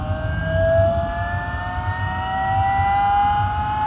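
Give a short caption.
Electro-hydraulic power-steering pump from a 997 GT3 Cup running, its whine rising slowly and steadily in pitch over a low steady hum.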